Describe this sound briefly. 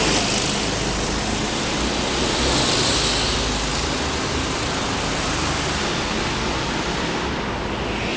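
Go-kart engines running on an indoor track, a continuous noisy drone that rises and falls as the karts go round, echoing in a large hall.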